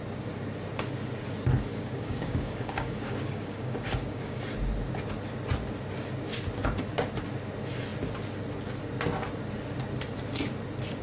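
Samsung Galaxy Tab S6 Lite being pressed into a soft pink plastic bumper case: scattered light clicks, taps and knocks of handling, the loudest about one and a half seconds in.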